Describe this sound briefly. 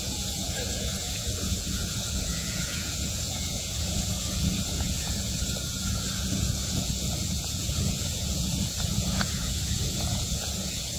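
Steady high-pitched drone of a forest insect chorus with a low rumble beneath it, and one sharper click late on.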